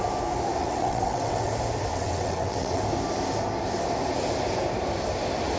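Steady rumble of a Kawasaki C151 metro train in motion, heard from inside the carriage: wheels on rail and running gear, with a faint brief whine in the first half-second.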